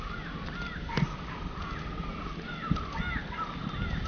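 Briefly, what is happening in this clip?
A flock of birds calling over and over, many short arched calls overlapping, over a steady low rumble.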